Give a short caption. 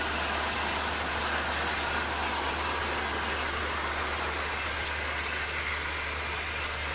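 Water-well drilling rig running hard with a steady, loud low drone, under a continuous rushing noise of water blowing out of the borehole casing as the well is struck and flushed.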